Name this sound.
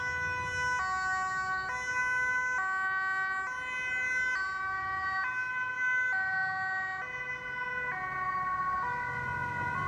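siren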